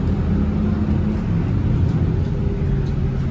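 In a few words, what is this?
bus engine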